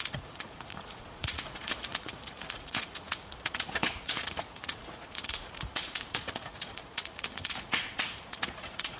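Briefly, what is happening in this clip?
Wood campfire crackling, with many sharp, irregular pops and snaps.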